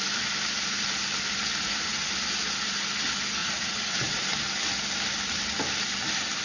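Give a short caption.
Beef pieces and sliced onion sizzling steadily in oil in a skillet while a spatula stirs them, with a few sharp clicks of the spatula against the pan.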